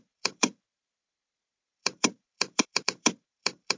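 Computer mouse button clicking: about a dozen short, sharp clicks in irregular runs and pairs, with dead silence in between.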